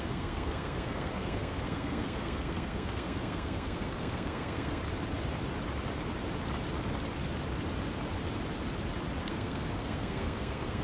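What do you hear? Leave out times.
Steady rain: an even hiss with a low rumble under it, and now and then a faint high tick of a drop.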